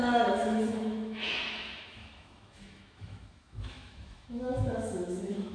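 A person's voice making drawn-out sounds without recognisable words, in two stretches, with a brief hiss in between.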